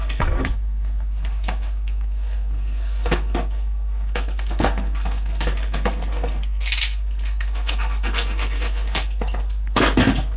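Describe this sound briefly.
Clear plastic packaging of an engine gasket set rustling and crinkling as it is handled, with scattered light clicks.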